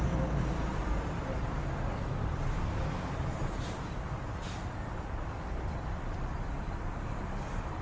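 Street traffic ambience: a steady low rumble of road vehicles.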